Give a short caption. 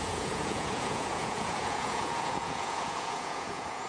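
A Class 220/221 Voyager diesel multiple unit passing close and running away.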